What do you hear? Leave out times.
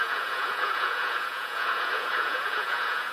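CB radio receiver on channel 6 giving out a steady hiss of static through its speaker. The level swells and dips slightly, the band noise of a channel listening for distant stations coming in by skip.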